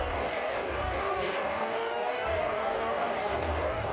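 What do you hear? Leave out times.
Rally cars, Mini WRCs among them, driven hard through corners on a tarmac stage: engines rising and falling in pitch through gear changes and lifts.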